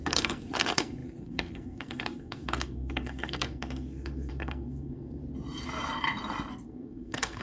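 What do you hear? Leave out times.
Hazelnuts and pistachios being scattered by hand over a parchment-lined tray of melted chocolate: irregular small clicks and short rustles of nuts and parchment paper, in several bursts, over a steady low hum.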